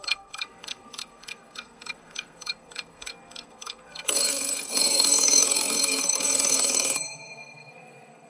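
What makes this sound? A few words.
alarm clock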